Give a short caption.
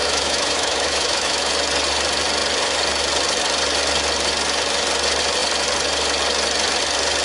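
Luch-2 8mm film projector running steadily with film threaded through it: the motor and film-advance mechanism running.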